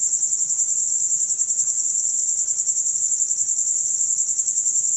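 Cricket chirping: a continuous, high-pitched pulsing trill that holds steady throughout.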